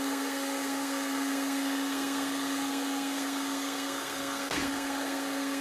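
Cleanmaxx shirt ironer's hot-air blower running steadily, a constant hum over a rush of air. About four and a half seconds in there is one sharp knock, as the fabric cover slips off a base that was not tightened properly.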